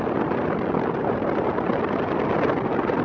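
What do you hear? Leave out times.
Steady wind rushing over the microphone, an even, unbroken noise.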